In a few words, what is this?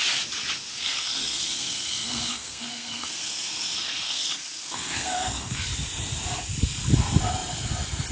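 hiss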